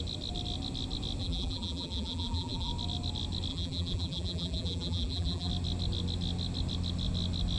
五結鄉利澤村, Yilan County - Insects sound
Night of farmland, Traffic Sound, Insects sound
Zoom H6 MS+ Rode NT4